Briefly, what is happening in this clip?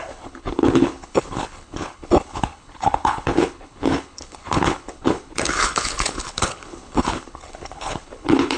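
Repeated crisp crunching bites into a large slab of frosty refrozen purple ice, with chewing of the mouthfuls in between. There are many sharp crunches.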